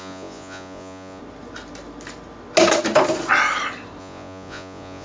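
A dog gives a quick run of barks about halfway through, lasting about a second.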